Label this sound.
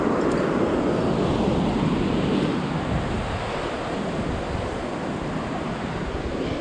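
ocean surf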